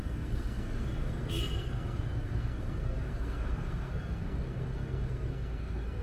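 Busy street traffic of motorbikes and cars, engines running in a steady low rumble, with one short sharp high-pitched sound about one and a half seconds in.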